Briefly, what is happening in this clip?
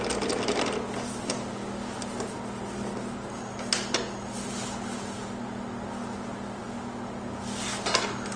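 Scattered metallic clicks and taps of a Torx key working a screw in a BMW R1200GS's plastic bodywork panel.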